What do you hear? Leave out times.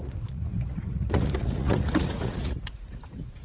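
Wind buffeting the camera microphone, with knocks from a plastic fishing kayak and its gear being handled and water splashing as the kayak is slid into the shallows and waded alongside.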